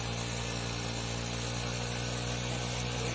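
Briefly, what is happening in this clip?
Honda CD 70 motorcycle engine, a small single-cylinder four-stroke, running steadily as it drives a tubewell pump that is being primed with water.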